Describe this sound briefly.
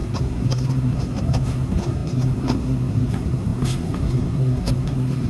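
Fountain pen nib scratching on paper in many short strokes, handwriting, faint. A steady low hum sits underneath.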